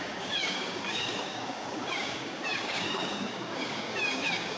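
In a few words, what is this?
animal calls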